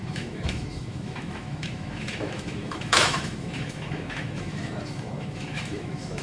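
Whiteboard marker strokes and light taps on a whiteboard over a steady room hum, with scattered faint clicks and rustles. One sharp, louder knock or scrape comes just before three seconds in.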